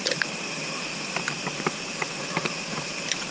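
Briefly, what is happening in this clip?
Steady high chorus of night insects such as crickets.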